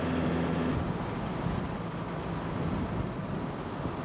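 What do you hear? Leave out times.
Toyota Land Cruiser HDJ100's 4.2-litre straight-six turbodiesel pulling uphill, heard from outside the vehicle under a steady rush of wind and tyre noise.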